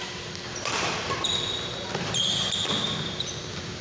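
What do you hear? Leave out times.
Badminton rally.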